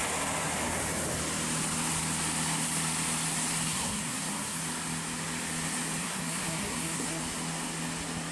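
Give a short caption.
Class 165 diesel multiple unit pulling out of a station, its underfloor diesel engines running under power.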